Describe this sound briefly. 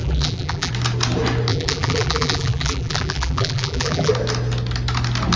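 Rapid, continuous typing on a computer keyboard, with clicks that follow each other quickly and without a break, over a steady low hum.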